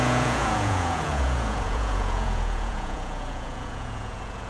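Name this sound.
car engine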